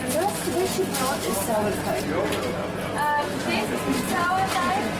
Haydnstraße, Salzburg, Österreich - Schranne Salzburg 2
Wochenmarkt in Salzburg, jeden Donnerstag. Weekly market in Salzburg, every Thursday